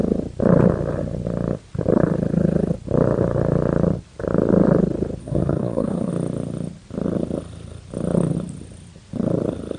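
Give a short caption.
Domestic cat purring steadily while being stroked.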